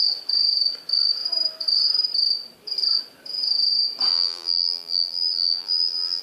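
Black feeder crickets (two-spotted crickets) chirping, a high shrill chirp repeated about twice a second without pause. A single brief knock about four seconds in.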